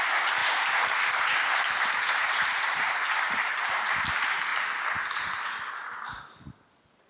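Audience applauding after a talk: a dense, steady patter of many hands clapping, which dies away about five and a half to six and a half seconds in.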